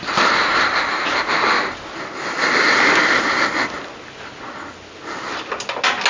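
A person breathing close to the microphone, two long breaths, followed by two sharp clicks near the end, the second the louder.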